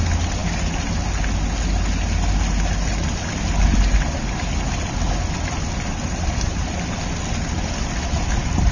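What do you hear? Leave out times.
Spring water pouring from a spout in a stone wall and splashing onto a heap of rocks, running off along a stone channel: a steady splashing trickle, with a low rumble underneath.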